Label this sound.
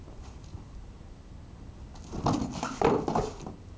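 sword and shield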